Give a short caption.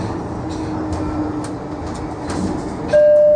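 Tyne & Wear Metro train running, a steady rumble with wheels clicking over the rails.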